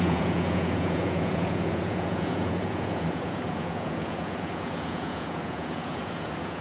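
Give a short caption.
Shallow creek running.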